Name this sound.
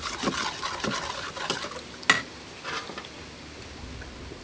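wok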